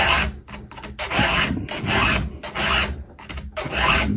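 Round chainsaw file rasping across a chain's cutter tooth in steady back-and-forth push-and-pull strokes, about two a second.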